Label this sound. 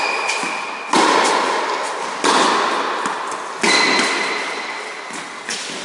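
tennis ball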